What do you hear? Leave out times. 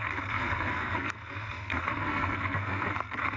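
Whitewater rushing and splashing around a surfboard as it rides a broken wave, heard close up from a camera mounted on the board, with frequent small clicks of water hitting the camera. A steady loud rush with no break.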